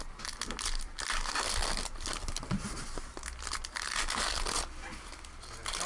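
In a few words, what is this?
card pack wrapper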